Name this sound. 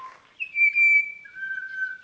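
applause, birdsong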